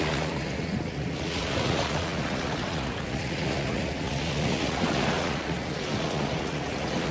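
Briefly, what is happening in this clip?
Small lake waves breaking and washing onto a sandy shore.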